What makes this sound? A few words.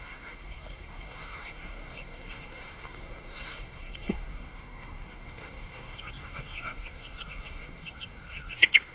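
chick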